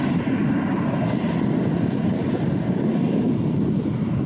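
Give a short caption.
Jet engines of a Boeing 737 airliner at low taxi power as it rolls slowly by.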